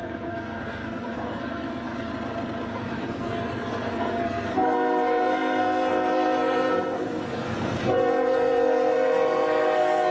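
Approaching diesel locomotive of a CN intermodal train (ES44AC 2849), its engine and rolling noise growing louder. About four seconds in, its multi-note horn sounds a long blast. After a short break a second long blast begins.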